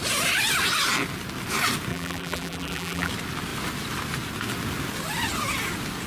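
Zipper on a USMC Combat II tent's door pulled open in a long sweep lasting about a second, a short second pull just after, and a fainter pull near the end, over a steady hiss of rain.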